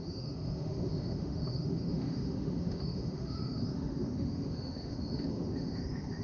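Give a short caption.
Crickets chirring steadily in a high, pulsing band over a low outdoor rumble.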